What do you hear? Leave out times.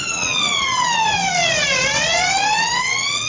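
Police car siren on a Land Rover Discovery sounding a slow wail.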